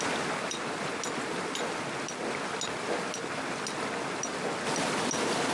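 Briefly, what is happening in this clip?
Steady rushing of water from a mountain stream.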